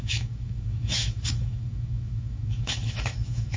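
Yu-Gi-Oh trading cards being slid and flicked through by hand: a few faint, short swishes and clicks, one sharper snap about three seconds in, over a low steady hum.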